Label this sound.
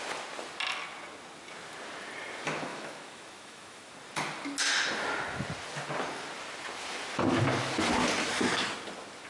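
elevator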